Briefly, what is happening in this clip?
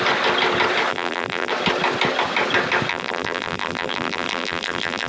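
Paper banknotes flicked one by one as they are counted by hand.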